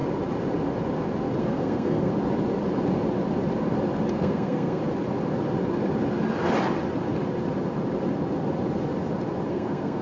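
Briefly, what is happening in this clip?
Car cabin noise while driving at highway speed: a steady rumble of tyres and engine, with a few brief knocks or rattles along the way.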